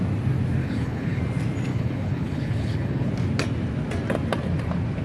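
Steady low rumble of city traffic, with a run of sharp clicks and taps in the second half from skateboard wheels clacking over the paved plaza.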